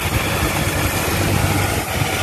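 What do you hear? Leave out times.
Diesel engine of a rice-paddy mud-levelling machine (cầu cào) running steadily, a low even drone.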